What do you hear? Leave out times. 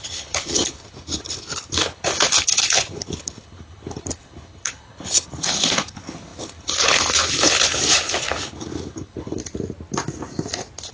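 Sheet of origami paper rustling and crinkling as it is folded by hand and its creases pressed flat, in irregular bursts with short pauses between.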